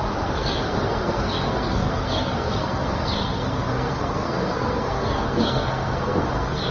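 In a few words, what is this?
insect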